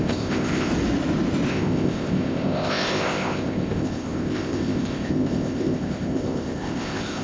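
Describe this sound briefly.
A freight train of fuel and oil tank cars rolling past.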